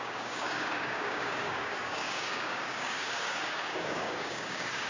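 Steady, noisy din of ice hockey play on an indoor rink, with skates scraping and carving the ice.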